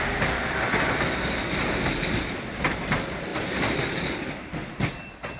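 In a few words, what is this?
train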